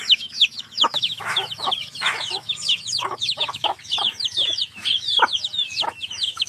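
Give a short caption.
Kampung chicken chicks peeping continuously in a dense stream of high, quick calls, with hens clucking among them.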